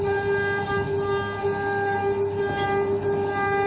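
Wood lathe running with a steady pitched hum, a hand-held turning tool cutting the spinning wood beneath it.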